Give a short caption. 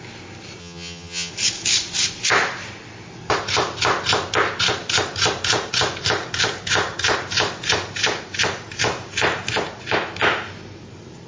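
Hands squeezing and tossing bean sprouts in a glass bowl, a scattered run of soft strokes.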